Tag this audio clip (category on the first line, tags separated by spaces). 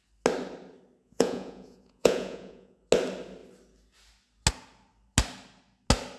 Sound effects > Objects / House appliances
foley drums percussive percussion house hits